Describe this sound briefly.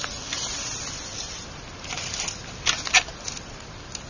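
Irregular rustling and crackling of dry grass and leaves close to the microphone, with scattered short taps and scrapes.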